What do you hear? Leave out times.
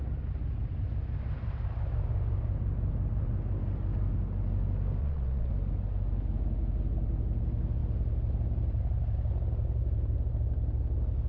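A fishing boat's engine running steadily underway, a deep even drone, with wind and water noise over it.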